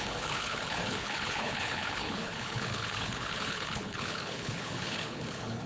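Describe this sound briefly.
Rapid, continuous clicking of many press camera shutters firing at once, over a low murmur of voices in a reverberant hall.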